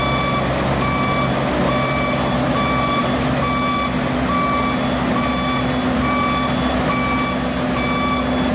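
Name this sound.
asphalt paver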